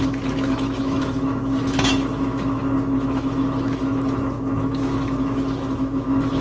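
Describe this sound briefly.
Cooked pasta being stirred into Alfredo sauce in a large pot with a spoon: soft, wet squishing and scraping.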